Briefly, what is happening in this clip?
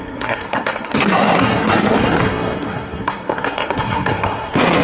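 Aerial fireworks shells bursting overhead.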